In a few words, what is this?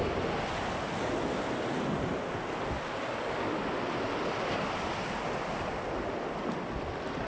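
rapids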